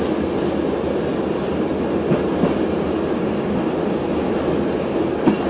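A VR Dm7 'Lättähattu' diesel railbus running along the track, heard from inside the cab: a steady low engine and running noise with a few short clicks from the wheels, the sharpest near the end.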